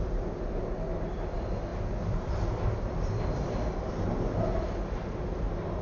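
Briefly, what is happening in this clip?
Broad Street Line subway car running at speed through a tunnel, heard from inside the car: a steady rumble of wheels on the rails with a few faint clacks.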